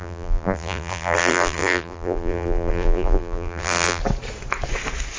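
Close-miked wet chewing and biting of saucy food, with irregular smacking mouth clicks and short squishy bursts.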